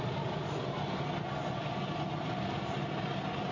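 Waste-vegetable-oil burner with a forced-air blower running steadily inside a brick-lined steel-drum furnace, a constant rushing, rumbling noise of flame and fan. It is burning short of full power, which the owner puts down to too little oil supply.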